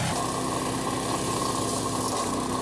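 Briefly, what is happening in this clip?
The small petrol engine of a RAMMY front-mounted ATV mower runs steadily at working speed as it cuts grass, together with the ATV's engine.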